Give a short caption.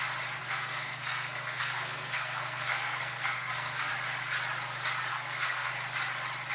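Rotary drum nut-roasting machine running: its drive motor hums steadily while a load of nuts tumbles and rattles continuously against the turning drum and its guide vanes.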